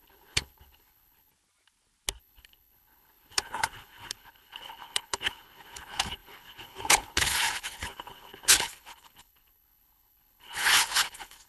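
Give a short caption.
Snow crunching and scraping against an action camera as it is pushed and dragged through the snow, with sharp knocks on the housing.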